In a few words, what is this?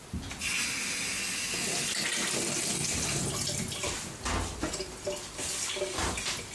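paper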